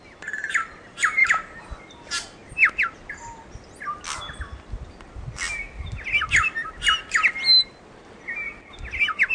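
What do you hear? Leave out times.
Wild forest birds giving a run of short, sharp squawking calls.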